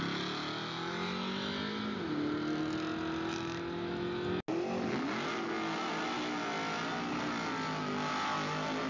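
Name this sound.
car engine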